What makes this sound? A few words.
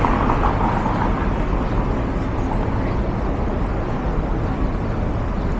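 traffic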